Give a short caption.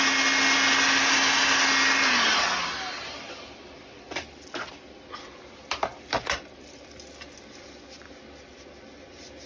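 Embossing heat gun running, a steady motor hum with a rush of blown air, melting white embossing powder on stamped paper.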